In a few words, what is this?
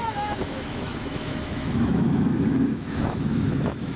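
aircraft carrier deck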